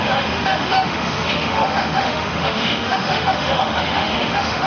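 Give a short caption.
Steady running noise inside an N700A Shinkansen car, with an indistinct voice speaking over it.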